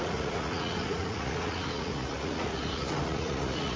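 Steady drone of factory machinery running, even throughout with a faint steady hum.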